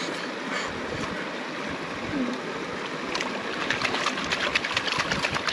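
Creek water running steadily. From about three seconds in, a gold pan being shaken in the water, a quick rhythmic sloshing and rattling of gravel at about five strokes a second.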